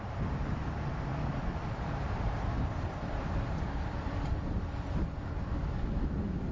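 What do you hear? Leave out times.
Diesel-hauled double-stack intermodal freight train approaching and passing: a heavy low rumble.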